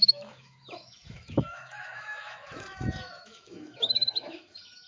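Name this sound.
canary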